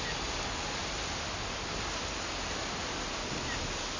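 Steady rushing noise of wind on the microphone and water churning along the hull of a moving ferry, with a low rumble underneath.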